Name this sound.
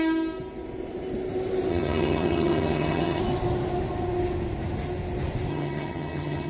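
freight train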